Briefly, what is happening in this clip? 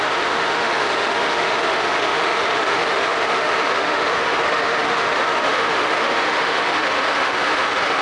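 Steady, loud machinery noise aboard a naval tender, with a faint steady whine over it.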